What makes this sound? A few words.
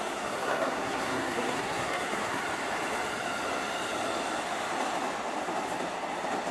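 train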